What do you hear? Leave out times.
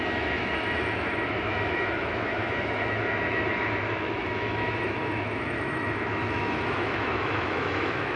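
Boeing 737-800 CFM56 turbofan engines running steadily.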